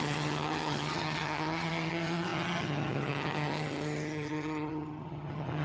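A field of Bomber-class stock car engines accelerating together as the green flag drops at the race start, several engine notes rising in pitch at once. A louder, deeper engine note comes in near the end.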